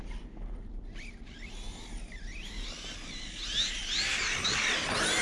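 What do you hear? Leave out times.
Brushless motor of a 6S ARRMA Siren 1/10 RC truck whining as it is throttled up and down again and again, its pitch rising and falling as the wheels churn through deep snow.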